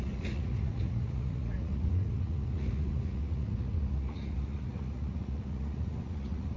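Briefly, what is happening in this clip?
A large vehicle engine idles steadily with a low rumble throughout, and faint voices talk in the background.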